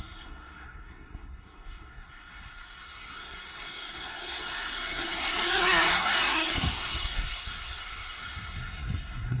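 Electric motor and propeller of a Mini Skyhunter R/C plane buzzing as it makes a low pass. The buzz grows louder to a peak about six seconds in, then drops in pitch as the plane goes by. Low rumbling thumps, like wind on the microphone, come after the pass and near the end.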